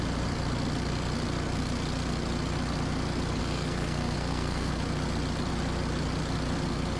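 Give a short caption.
Steady engine drone from a Batco belt conveyor's engine running under load while it loads corn into a semi trailer, with a grain dryer running nearby.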